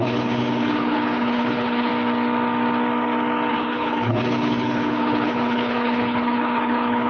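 Ship's steam whistle blowing long, loud blasts: a deep chord of several steady tones over a steam hiss. It starts abruptly, breaks off about four seconds in, and sounds again straight away.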